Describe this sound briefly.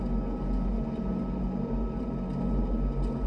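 Rhaetian Railway electric train running on metre-gauge track, heard from the driver's cab: a steady low rumble of wheels on rail with a constant high hum over it.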